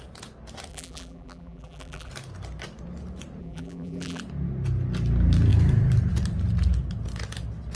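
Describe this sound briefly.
Small clear plastic bags being handled, crinkling and rustling, with many sharp clicks and taps.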